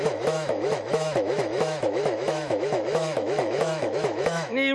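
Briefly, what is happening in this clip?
Udukkai, the hand-held hourglass drum, played solo: a fast, even run of strokes whose pitch swoops up and down as the lacing is squeezed and released.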